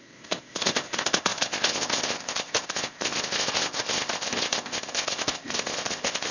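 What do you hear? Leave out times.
Consumer ground fountain firework crackling in a dense, rapid, loud stream of tiny pops.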